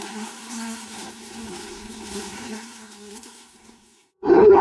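A swarm of flies buzzing as a low steady drone, fading away over about four seconds. Near the end a loud sustained pitched tone with overtones starts suddenly.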